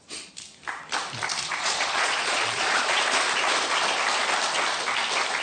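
Audience applauding: a few scattered claps, then full applause from about half a second in that holds steady and dies away at the end.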